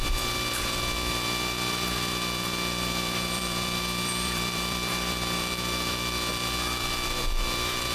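Steady electrical mains hum made of several evenly spaced tones, with a low thump just at the start and another about three-quarters of the way through.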